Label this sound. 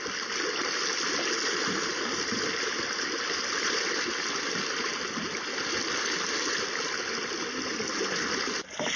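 river rapids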